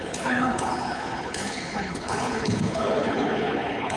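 Badminton hall sounds: voices echoing in the large room, two sharp clicks of rackets striking a shuttlecock, and a dull low thud about two-thirds of the way through.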